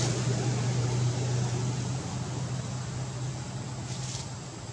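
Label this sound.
vehicle engine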